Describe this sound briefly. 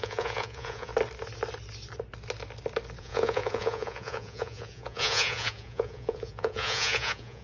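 Hand crushing and raking through compacted chunks of blue Ajax and Tydbol cleaning powder.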